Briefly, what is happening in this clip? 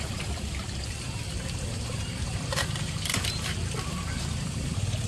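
Luffa gourds being cut from the vine and handled: scattered sharp clicks and snaps and a few brief rustles of leaves and the bamboo basket, over a faint low outdoor rumble.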